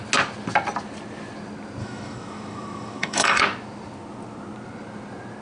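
Metal dissecting instruments clicking against each other and the board: a few sharp clicks near the start and a louder cluster of clicks a little past the middle. A distant siren wails faintly underneath, slowly rising and falling.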